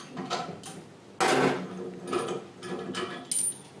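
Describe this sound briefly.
Clamp handles on a mini autoclave bubble remover's round chamber door clicking and clanking as they are turned and tightened, sealing the door to hold high pressure. The knocks come irregularly.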